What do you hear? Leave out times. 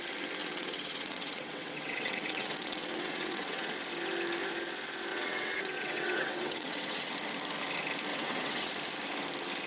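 Power sanding drum spinning on a lathe, wood pressed against the abrasive sleeve: a steady motor hum under a loud, even sanding hiss.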